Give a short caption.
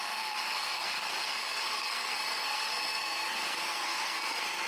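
Flex electric car polisher spinning a yellow foam polishing pad at speed while its pad is scrubbed clean on the fly.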